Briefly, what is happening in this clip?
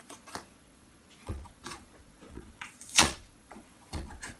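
A small cardboard retail box handled and torn open by hand: a few taps and knocks.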